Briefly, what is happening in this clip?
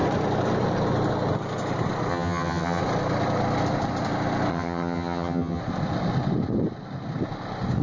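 Small 22 hp Mitsubishi diesel tractor engine running steadily as it pulls a tractor-mounted seed planter across tilled soil.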